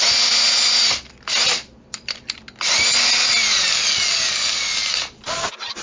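Cordless drill motor run in bursts: a short spin, a few clicks, then a longer run whose pitch slowly falls, as a bit is spun into the keyless chuck and the chuck closes on it.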